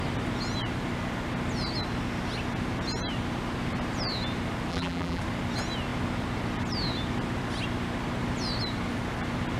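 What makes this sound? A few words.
songbird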